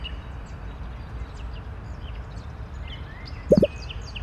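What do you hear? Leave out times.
Outdoor ambience of small birds chirping over a steady low rumble.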